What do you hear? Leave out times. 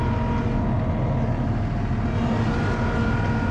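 Compact loader's diesel engine running steadily, heard from the operator's seat inside its open cage cab while the loader is driven and its arms are worked.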